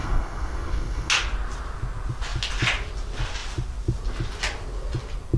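Footsteps on a gritty concrete floor strewn with debris: soft thuds about twice a second, with sharp crunches and scrapes of grit underfoot.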